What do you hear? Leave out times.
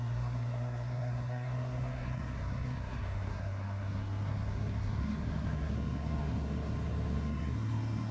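ATV engine running under way, with a whine that rises slowly in pitch as it gains speed.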